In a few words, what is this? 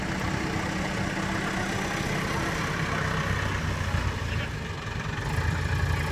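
tractor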